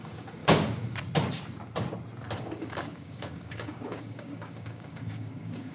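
Metal clicks and knocks from a crop-duster's cockpit door and fittings as the pilot climbs out onto the step. One loud knock about half a second in is followed by smaller ones about twice a second that fade away, over a low steady hum.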